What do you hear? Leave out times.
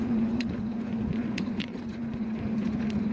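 Wind rushing over the microphone and road rumble on a moving bicycle, with scattered clicks and rattles.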